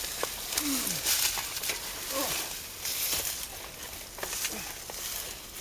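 An animal under the floor of a house gives a few short cries that fall in pitch, between brief bursts of hiss-like noise and small clicks.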